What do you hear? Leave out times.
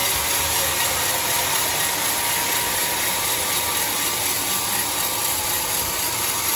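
Homemade bandsaw sawmill running steadily.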